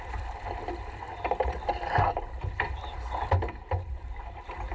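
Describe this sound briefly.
Small racing keelboat under sail: water rushing along the hull and wind buffeting the microphone in a steady low rumble, with occasional sharp knocks.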